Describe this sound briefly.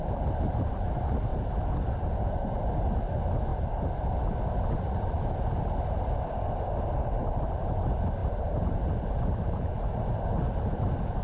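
Passenger train coach running along the track at speed, a steady rolling rumble of its wheels on the rails heard from inside the coach.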